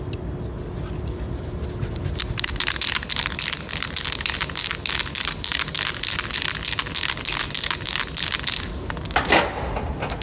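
Aerosol spray paint can being shaken, its mixing ball rattling rapidly for about six seconds after a quiet start. Near the end a short hiss, typical of a brief test spray from the can.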